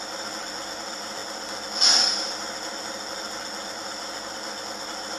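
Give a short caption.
Sound decoder in an H0 model of a BR 118 (V 180) diesel locomotive playing the diesel engine idling, heard through the model's small speaker.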